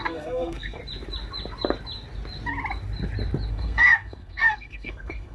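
A poultry flock of turkeys, Muscovy ducks and chickens calling as they feed: clucking and short calls, with a high chirp repeating throughout and two louder squawks about four seconds in.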